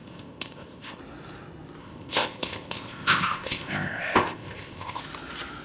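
Small cardboard retail box being opened by hand: clicks and scrapes of the card lid and flaps, with a loud papery rustle about three seconds in and a few sharp clicks after it.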